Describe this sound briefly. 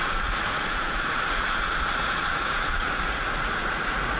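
Whitewater rapid rushing steadily, with water splashing over an inflatable raft held in the wave.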